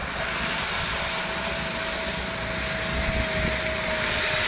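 Road traffic passing: engines of a light goods truck and a motorcycle running steadily, with a faint steady whine through most of it.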